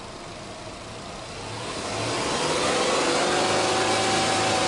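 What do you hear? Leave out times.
Subaru Legacy 2.0GT spec B's EJ20 turbocharged flat-four idling steadily.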